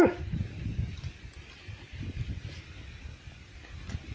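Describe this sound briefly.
Kangal shepherd dogs play-fighting.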